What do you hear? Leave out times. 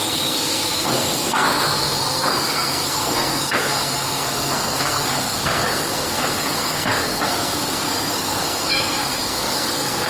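Wood-Mizer WM3500 thin-kerf band headrig sawing a log: a steady hiss with a faint hum from the machinery.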